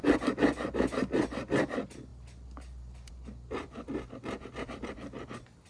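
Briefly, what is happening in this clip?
Hand tool scraping old caulk out of a fibreglass sailboat's window-frame seam: quick repeated scraping strokes in runs.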